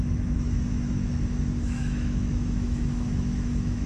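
Hong Kong Light Rail Phase III car heard from inside the cabin while running: a steady low rumble with a constant hum, and a brief faint hiss about two seconds in.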